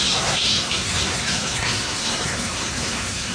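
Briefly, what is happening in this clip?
Steady patter of rain, with many separate drops striking a surface.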